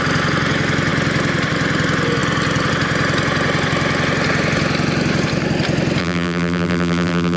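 Gravely 812 garden tractor engine running steadily, with an even firing pulse.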